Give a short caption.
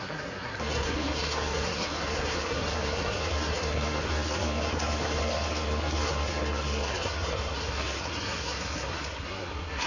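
Diesel locomotive engine running.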